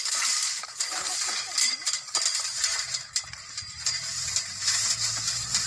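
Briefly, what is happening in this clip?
Handling noise of a rope being wrapped and knotted around a steel riser pipe.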